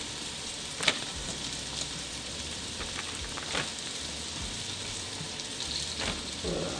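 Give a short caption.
Fish fillets being dropped one at a time into a plastic zip-top bag of seasoning, giving three short rustling knocks, over a steady hiss from the stovetop where oil is heating and pots are cooking.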